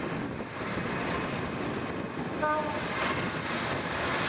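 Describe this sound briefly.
Small narrow-gauge diesel locomotive sounding its horn.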